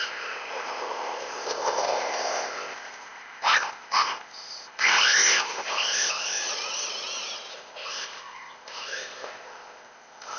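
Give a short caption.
Brushless electric motor of an Ansmann Racing Kryptonite RC truggy running on a 3S LiPo, whining as the throttle is worked, its pitch repeatedly rising.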